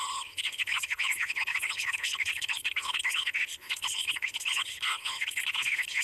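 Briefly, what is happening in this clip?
A person's voice talking continuously with a thin, tinny, telephone-like sound.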